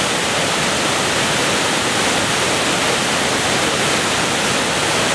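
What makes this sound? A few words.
river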